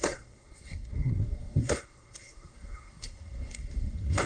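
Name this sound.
grass bundle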